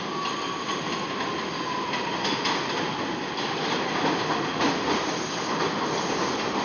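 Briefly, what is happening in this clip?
An R62A subway train on the 6 line pulls in on the elevated tracks and runs past close by, with a rumble and the clack of wheels over rail joints.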